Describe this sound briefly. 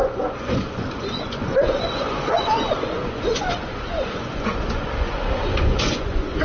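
German shepherd police dog giving a string of short whines and yelps.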